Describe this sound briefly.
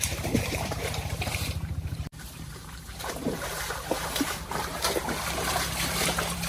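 Rustling and snapping in dense forest undergrowth.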